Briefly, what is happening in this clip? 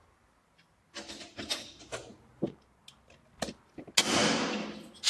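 Hand pop-rivet tool worked on an aluminium frame bar: a run of sharp clicks and knocks.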